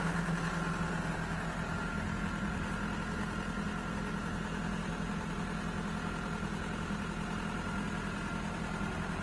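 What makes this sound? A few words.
backhoe engine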